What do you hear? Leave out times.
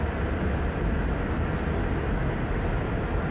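Covered hopper cars of a CSX freight train rolling past, a steady rumble of steel wheels on the rails.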